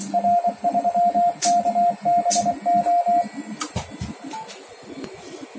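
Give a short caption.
Morse code (CW) sidetone from a Yaesu ham transceiver: a steady mid-pitched tone keyed in dots and dashes while the linear amplifier transmits. A lower buzz follows the keying, and a few sharp clicks are heard.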